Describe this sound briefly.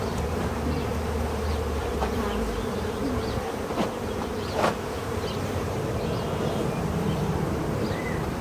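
Many honeybees buzzing steadily around an opened hive and its exposed frames, with a few brief knocks and clicks.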